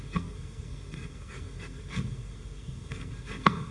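Knife slicing a banana flower thinly on a wooden chopping board: a run of short, uneven cutting taps about two or three a second, the sharpest one near the end.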